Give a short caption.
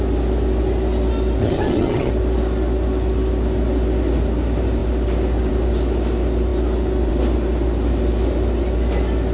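Steady hum of running machinery: a constant low rumble with a single held tone over it, unchanging throughout, with a few faint light ticks now and then.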